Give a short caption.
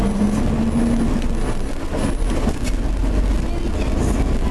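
Engine and road rumble of a moving vehicle heard from inside it, a steady low rumble with an engine note that rises and falls a little as it drives.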